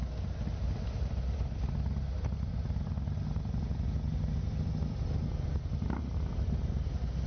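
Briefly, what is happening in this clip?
Harley-Davidson Road Glide ST's V-twin engine running on the move, with heavy wind and road rumble on the low-mounted camera.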